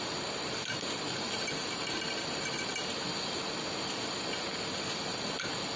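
A few small clicks of a steel fly hook being handled and set into the metal jaws of a fly-tying vise, over a low steady hiss.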